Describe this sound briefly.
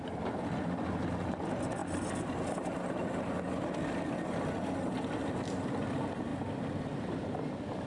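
Vintage electric tram passing close by, its running gear and wheels on the rails making a steady rumble.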